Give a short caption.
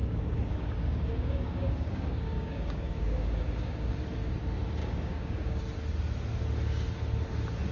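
A steady low rumble of a running vehicle engine.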